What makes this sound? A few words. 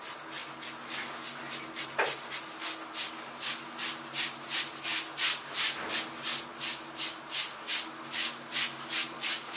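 fish scaling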